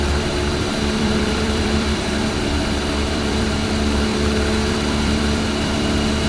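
Steady drone of a Cessna 172's piston engine and propeller in flight, heard in the cabin: an even, low hum with a few faint constant tones.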